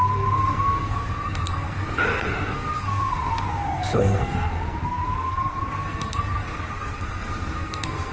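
A siren wailing in the background: a single tone that climbs slowly and then drops quickly, repeating about every five seconds, over a low steady hum.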